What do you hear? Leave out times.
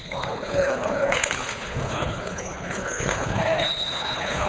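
Volleyball rally in an echoing gym. The ball is struck by hands and arms in sharp slaps.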